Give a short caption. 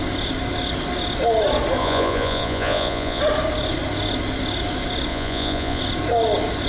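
Steady outdoor insect chorus.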